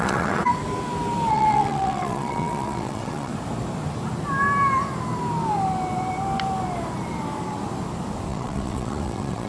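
Cat yowling: two long drawn-out wails, each falling in pitch, the second wavering, the threat call of cats squaring off before a fight. A steady low rumble runs underneath, with a single sharp click about six and a half seconds in.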